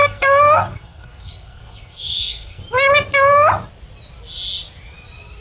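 Indian ringneck parakeet calling: two short rising squawks, a thin falling whistle and a brief hiss. The same sequence repeats about three seconds later.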